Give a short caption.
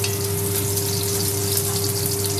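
Chopped garlic, ginger and spring onion sizzling and crackling in hot oil in a stainless steel wok, stirred with a metal spatula that scrapes the pan.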